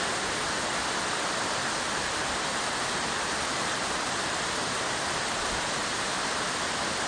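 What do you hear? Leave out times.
Waterfall and the rocky stream at its foot: a steady, unbroken rush of falling and churning water.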